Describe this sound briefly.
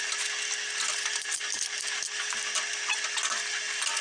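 Thin sheet metal being bent and worked by hand in a bench vise: irregular metallic scraping and crinkling clicks, with a few short squeaks.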